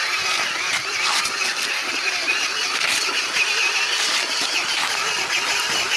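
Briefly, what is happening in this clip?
Radio-controlled model truck running with a steady mechanical whir, broken by a few sharp knocks.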